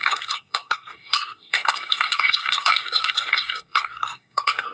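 A steel spoon stirring a thick yogurt-and-cream marinade in a glass bowl: wet scraping with a few sharp clicks of the spoon against the glass.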